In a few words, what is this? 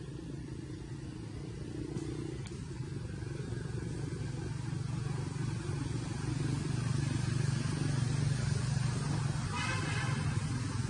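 vehicle engine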